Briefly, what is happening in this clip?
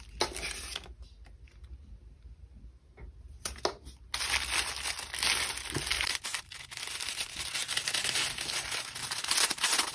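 White tissue-paper wrapping crinkling and rustling as a package is torn open by hand.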